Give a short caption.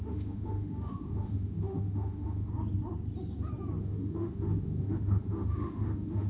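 Chickens clucking: a steady run of short, repeated clucks with a few drawn-out calls mixed in, over a continuous low rumble.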